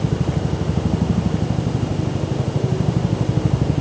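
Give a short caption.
Steady low drone with a fast, even pulse, like a motor idling, running under everything.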